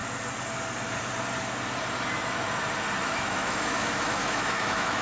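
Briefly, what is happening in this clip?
Diesel locomotive of a 15-inch-gauge miniature railway pulling its coaches into the station.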